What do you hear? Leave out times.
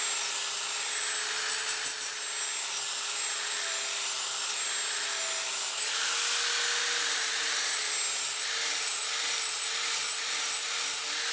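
Electric angle grinder running with its disc grinding the edge of a spring-steel knife blade: a steady high motor whine over a grinding hiss.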